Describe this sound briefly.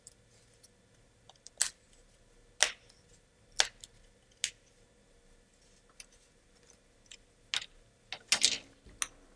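Laser-cut plywood kit parts being pushed out of their sheet and handled. Scattered sharp wooden clicks and snaps.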